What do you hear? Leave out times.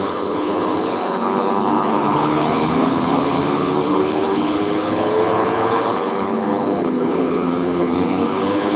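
Racing motorcycle engines revving hard as the bikes pass one after another, their pitch climbing and dropping again and again through gear changes and throttle lifts, with engines overlapping at times.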